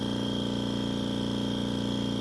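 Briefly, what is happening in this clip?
MTI VTC-100PA vacuum spin coater running with a steady hum and a steady whine.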